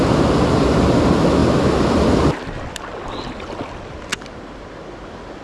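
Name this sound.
waterfall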